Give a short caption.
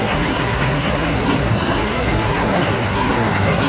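Steady outdoor background noise: an even hiss over a low rumble, with a few faint high chirps from distant birds.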